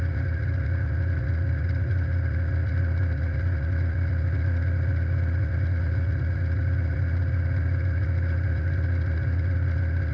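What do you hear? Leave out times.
Evinrude E-TEC G2 150 HO outboard, a direct-injected two-stroke V6, running steadily under load with the boat planing.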